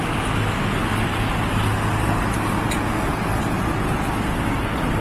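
Street traffic: a van and then a car drive past on wet asphalt, with tyres hissing, over a steady low hum.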